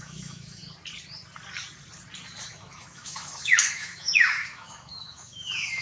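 Birds calling: two short, sharp downward-sliding calls about three and a half seconds in, then a longer falling whistle near the end.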